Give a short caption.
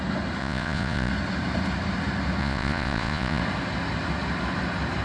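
Norfolk Southern freight train's diesel locomotives pulling slowly past as the train gets under way, with a steady deep engine drone.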